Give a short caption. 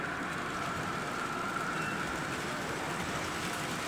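Model trains running on a layout.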